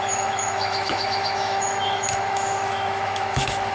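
Wire strippers snapping shut on a thin 20-gauge wire, two sharp clicks about a second in and near the end. A steady hum and faint high chirps run in the background.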